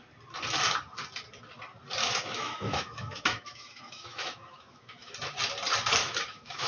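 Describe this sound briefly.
Thin plastic bag rustling and crinkling in irregular bursts as curry leaves are pulled out of it.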